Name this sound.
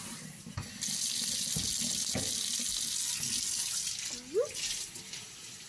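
sink sprayer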